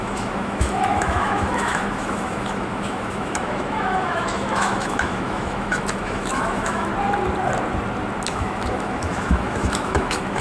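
Someone eating by hand from a ceramic plate: faint chewing and a few small clicks and taps of fingers and food against the plate, over a steady low hum.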